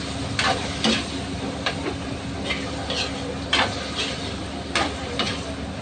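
Pork sizzling in oil in a wok on a gas stove while a spatula stirs it, scraping and knocking against the pan about once a second.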